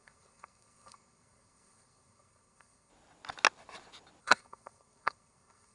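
Handling noise as fishing gear is moved through bankside vegetation: a few sharp, irregular clicks and crackles, a cluster about three and a half seconds in, the loudest a second later, and a last one just after five seconds.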